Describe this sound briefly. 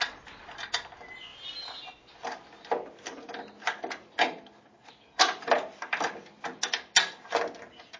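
Irregular metal clicks and clinks from a Series 1 Land Rover's handbrake lever and clevis linkage as they are fitted and worked by hand.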